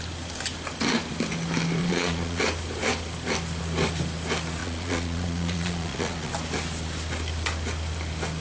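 A kettle-cooked potato chip being bitten and chewed: a run of about eight crunches from about a second in to four seconds in, then fainter chewing. A faint steady low hum runs underneath.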